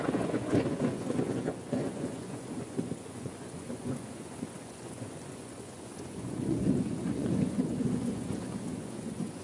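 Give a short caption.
Steady rain with three rolls of thunder.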